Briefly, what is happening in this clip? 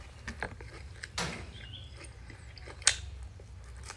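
A person chewing and biting a mouthful of rice vermicelli, grilled pork and fried tofu, close to the microphone, with scattered sharp clicks and smacks from mouth and wooden chopsticks on the plate. A low steady hum runs underneath.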